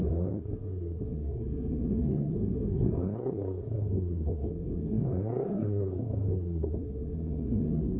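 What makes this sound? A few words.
car exhaust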